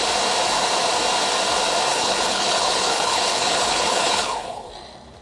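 Beurer StylePro HC 25 1600-watt travel hair dryer blowing steadily, its fan noise carrying a steady whine. About four seconds in it is switched off, and the whine falls in pitch as the fan spins down.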